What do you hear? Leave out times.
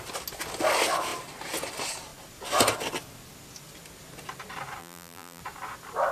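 Packaging and wiring being handled: scattered rustles and light knocks from foam, box and wires.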